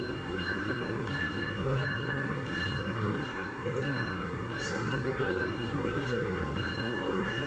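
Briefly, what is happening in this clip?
Amtrak ACS-64 electric locomotive hauling Amfleet coaches out of the station: a steady electrical whine with several high tones over a low rumble.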